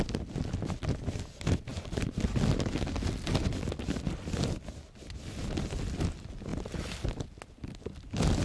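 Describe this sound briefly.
Wind and handling noise rumbling on a handheld camera's microphone, rising and falling unevenly, with crackles of footsteps on leaf litter and brushing through plants.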